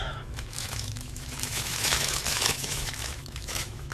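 Paper wrapper of a McDonald's cheeseburger being crinkled and pulled open, loudest about two seconds in. A brief knock comes right at the start.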